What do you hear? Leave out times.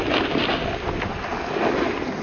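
Snowboard sliding and carving over snow: a steady rushing hiss that swells and eases with the turns, mixed with wind buffeting the camera's microphone. A few sharp clicks along the way.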